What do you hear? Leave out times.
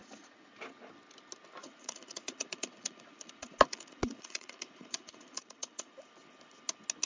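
Plastic screen bezel of an HP EliteBook 840 G4 laptop being pressed back onto the display lid, its clips snapping into place as a run of small sharp clicks.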